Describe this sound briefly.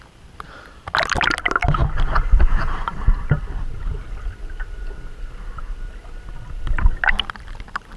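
Lake water splashing and sloshing against an action camera at the surface.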